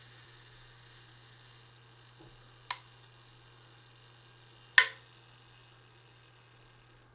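Mechanical self-timer of a Ricoh 500G rangefinder camera running down with a steady whir that slowly fades, then stops near the end with a faint click. Two sharp clicks come along the way, the louder one about four and a half seconds in.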